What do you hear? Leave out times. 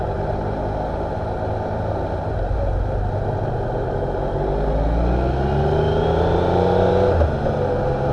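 Motorcycle engine accelerating.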